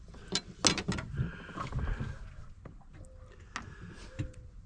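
A few sharp clicks and knocks from gear being handled aboard a small fishing boat, over a low uneven rumble.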